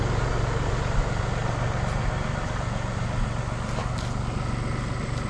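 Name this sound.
tractor engine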